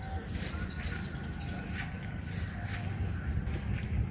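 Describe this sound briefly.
Insects droning steadily at a high pitch.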